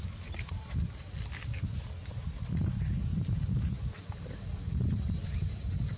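Insects droning steadily in a high, unbroken hiss, with low wind rumble on the microphone swelling and fading underneath.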